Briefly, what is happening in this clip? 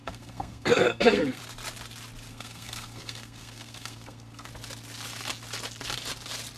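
Clear plastic wrapping crinkling and tearing as it is pulled off a replica championship belt.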